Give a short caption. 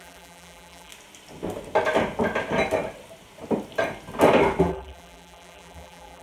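Raw potato chunks sizzling quietly in olive oil in a frying pan.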